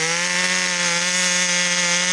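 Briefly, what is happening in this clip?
Chainsaw cutting ash wood: it idles.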